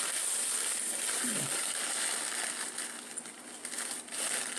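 Paper napkin rustling and crumpling in the hands as it is unfolded and used to wipe the fingers, loudest in the first two seconds.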